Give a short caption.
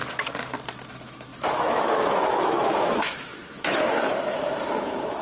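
Skateboard wheels rolling on concrete in several loud stretches, broken by sharp cracks and slaps of the board being popped and landing.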